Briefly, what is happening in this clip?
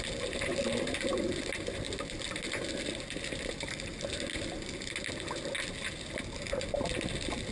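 Muffled underwater sound from a camera just below the sea surface.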